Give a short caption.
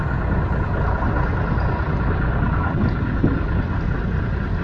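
Steady low drone of a canal tour boat's engine running as the boat cruises.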